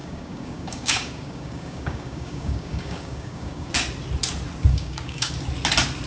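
Scattered light clicks and a few soft thumps as a toy Hot Wheels car is handled on a hardwood floor. Near the end a loud, steady whir starts up: the toy car's small electric motor running.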